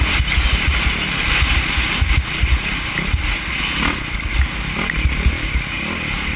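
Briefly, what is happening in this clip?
Off-road dirt bike engine running hard at speed, its pitch and level swelling and easing with the throttle, with wind buffeting and bumps on the on-board camera's microphone.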